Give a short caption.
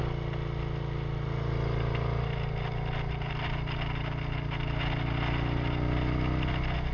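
Victory touring motorcycle's V-twin engine running under way, with wind noise.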